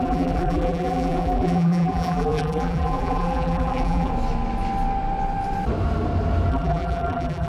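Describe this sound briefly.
Ride inside an electric city tram.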